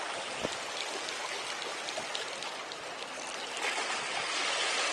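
Seawater washing and lapping against the breakwater rocks in a steady wash, with a small click about half a second in.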